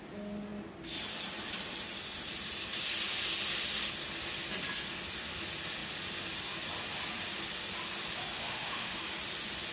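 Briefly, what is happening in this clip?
Steady hiss of the gas jet from a mixed CO2 laser cutter's head as it cuts stainless steel sheet, over the machine's running noise.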